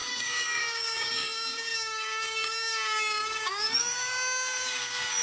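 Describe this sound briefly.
Cordless rotary tool with a small abrasive wheel whining at high speed as it grinds down high points on the jointer's metal casting to give the new cutter head more clearance.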